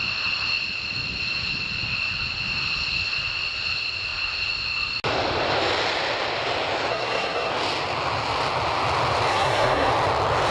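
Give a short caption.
Royal Netherlands Air Force F-16 Fighting Falcon jet engines (Pratt & Whitney F100 turbofans) running at taxi power, a steady high whine in two tones over a low rumble.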